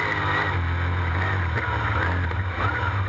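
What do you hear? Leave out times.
V8 sprint car engine heard from inside the cockpit as the car laps a dirt oval, loud throughout.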